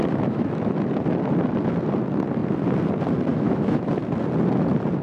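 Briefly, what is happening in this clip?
Wind buffeting the microphone and road noise from a moving car, a loud, steady rush.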